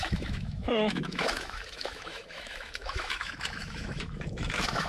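A hooked bass splashing and thrashing at the water's surface as it is played on a spinning rod toward the boat. A short shout comes about half a second in.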